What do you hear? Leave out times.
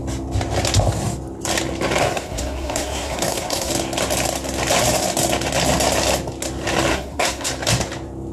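Rapid clicking and rustling of a packet and a metal kitchen tool being handled and worked open, in dense bursts over a steady low hum.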